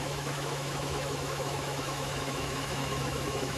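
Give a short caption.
Suzuki Bandit 600's inline-four engine running at a steady road speed, with wind rushing over the rider and the phone microphone. The engine note rises slightly.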